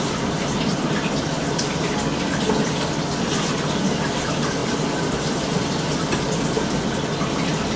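Water running steadily from a kitchen tap.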